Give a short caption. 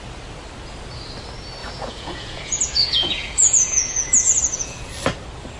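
A cleaver chops onions on a wooden cutting board, making single knocks at irregular intervals. Birds chirp on and off in the background.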